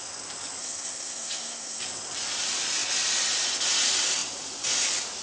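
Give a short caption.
Steam hissing from a hose and needle into the neck joint of a 1966 Guild Starfire, heating the glue to loosen the neck for a reset.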